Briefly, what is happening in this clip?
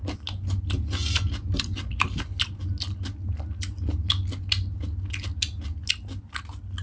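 Close-miked mouth sounds of fingers being licked and sucked clean after eating with the hand: wet lip smacks and sucking clicks, quick and irregular.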